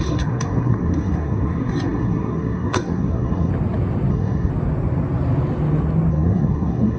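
Steady low rumble of vehicle traffic, with one sharp click about two and a half seconds in and a low engine hum that rises slightly near the end.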